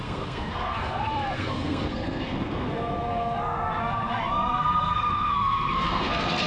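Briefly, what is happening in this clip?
Big Thunder Mountain Railroad mine-train roller coaster running fast along its track with a steady, loud low rumble. Riders scream and whoop over it.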